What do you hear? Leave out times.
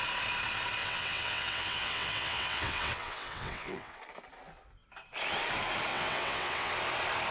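A power tool running loud and steady.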